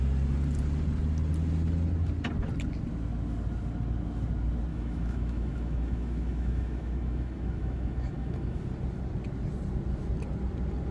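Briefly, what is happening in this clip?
Car interior noise while driving: a steady low engine and road rumble.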